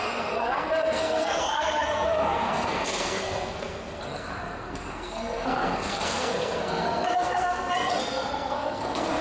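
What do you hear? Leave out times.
Badminton doubles rallies: sharp racket strikes on the shuttlecock and players' footwork on the court, under shouting voices that echo in a large hall.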